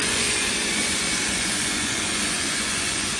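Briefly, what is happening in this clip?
Bosch PFS 5000 paint spray system's turbine running steadily, a constant whine and hiss of air driven through the hose to the spray gun.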